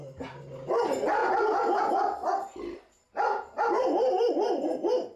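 Dogs barking in two long bouts of rapid, repeated barks, about two seconds each with a short break between. They are barking to be let out.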